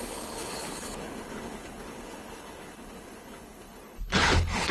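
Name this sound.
rain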